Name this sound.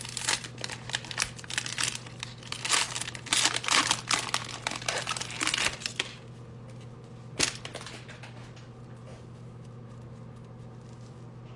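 card pack wrapper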